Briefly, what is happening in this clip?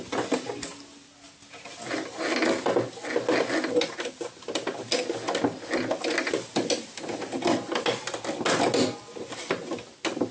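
Threading a domestic sewing machine by hand: quiet, irregular small clicks, rustles and scrapes of fingers and thread against the machine's plastic body and needle area.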